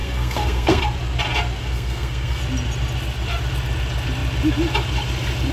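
Heavy Hyundai dump truck diesel engine running with a steady, low pulsing rumble, with a sharp knock about a second in.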